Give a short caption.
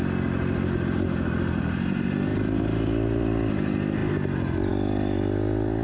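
Dirt bike engine being ridden hard, heard close up from a camera on the bike: the pitch rises and falls over and over with throttle and gear changes.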